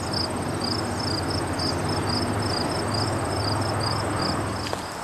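Insects chirping in summer woodland: a regular high chirp repeated about two or three times a second over a steady high-pitched trill, with a low steady hum beneath. All of it cuts off shortly before the end.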